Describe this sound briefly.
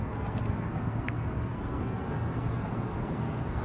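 Motor vehicle engine running with steady road noise, the engine hum shifting in pitch.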